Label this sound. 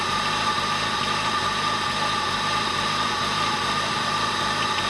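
car engine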